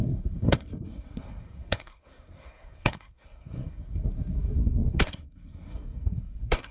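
Shotgun shots fired at ducks: five sharp reports spread over about six seconds, the first and fourth the loudest. Between them a low rumble of wind on the microphone and movement through dry grass.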